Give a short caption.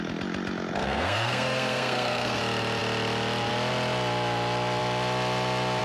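Chainsaw cutting the sloping top cut of a tree-felling undercut.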